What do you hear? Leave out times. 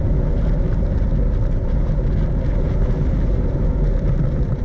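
Wind rushing over the microphone and tyre rumble from a Brompton folding bicycle descending a paved road at speed, steady, with a faint steady hum.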